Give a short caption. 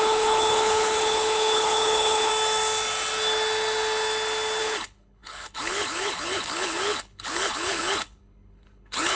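DeWalt DCD996 20V brushless cordless hammer drill run with no load in a series of trigger pulls. Each time the motor whines up to speed and holds a steady tone, and the pitch differs from run to run.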